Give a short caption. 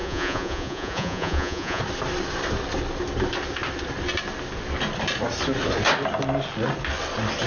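Scattered knocks, clicks and clatter of people moving about and handling things in a small room, with low indistinct voices.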